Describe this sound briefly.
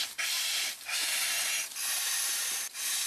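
An inflatable sleeping pad is being blown up by mouth through a pump sack.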